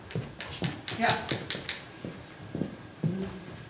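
A short spoken "ja" with scattered voice sounds in a hall, and a quick run of short, sharp taps in the first two seconds.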